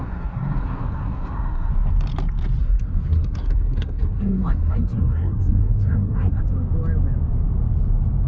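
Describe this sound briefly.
Road noise and wind on the microphone from a moving car.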